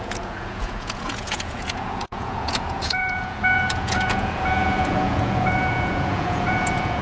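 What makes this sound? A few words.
car engine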